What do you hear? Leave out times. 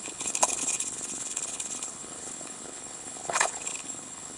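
Tabby-and-white kitten purring while being petted.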